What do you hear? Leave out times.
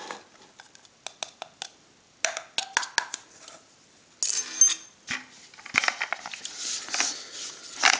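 Clinks, taps and scrapes of a metal flux tin, its lid and a small plastic pot being handled on a steel workbench as a little Solar Flux powder is put into the pot.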